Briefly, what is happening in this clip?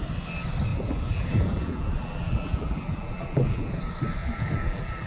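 Electric deep-sea fishing reel winding in line with a steady motor whine, over the rumble of a boat's engine and wind buffeting the microphone.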